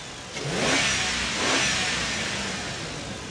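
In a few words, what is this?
engine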